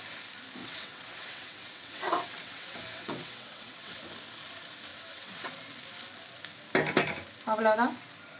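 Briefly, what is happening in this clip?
Scrambled egg and vegetables with masala sizzling in a metal kadai while a perforated steel ladle stirs and scrapes through them.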